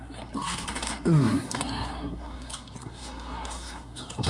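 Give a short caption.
Close-up chewing and crunching of food, with small mouth clicks and smacks.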